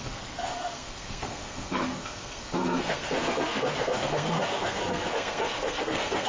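Five-week-old German Shepherd puppies play-fighting: after a quieter start with a single short whine, from about two and a half seconds in there is a busy run of short, high yips and little growls.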